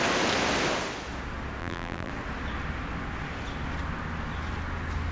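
Water from an outdoor beach shower splashing onto wet paving. It is a dense hiss that cuts off about a second in. After that comes a low, steady rumble.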